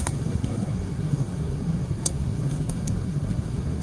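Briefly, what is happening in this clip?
Scattered light clicks and clinks of steel surgical instruments, a needle holder and forceps, handling a suture, over a steady low hum.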